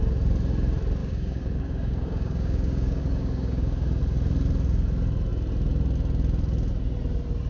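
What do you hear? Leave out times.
Engine of a small passenger sea bus boat running steadily under way, a constant drone with a low rumble.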